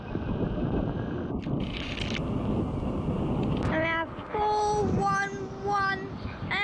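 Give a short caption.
First Great Western High Speed Train's Mk3 coaches rolling slowly past into the platform.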